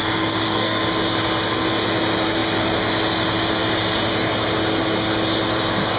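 Vacuum cleaner running steadily, its nozzle held against a cat's fur: an even rushing hiss of suction over a constant motor whine.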